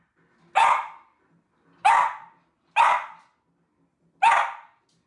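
West Highland White Terrier barking: five single sharp barks, spaced one to one and a half seconds apart.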